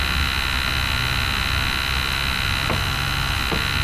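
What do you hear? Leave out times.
Steady electrical hum and hiss on the microphone, with about five faint, widely spaced clicks.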